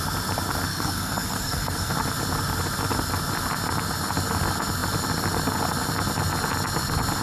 Sound effects > Objects / House appliances
Stove on with pot of boiling water. Recorded with a Zoom H1essential